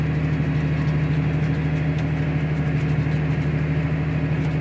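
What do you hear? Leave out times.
Steady machinery drone heard from inside a tractor cab: the tractor's diesel engine running under load, with a John Deere 9660 STS combine harvesting and unloading alongside. A strong low hum holds at an even pitch and level.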